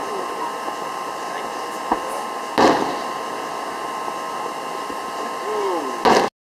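Aerial fireworks shells bursting: two loud booms about three and a half seconds apart, each trailing off briefly, with a fainter pop before the first. Voices murmur underneath, and the sound cuts off suddenly just before the end.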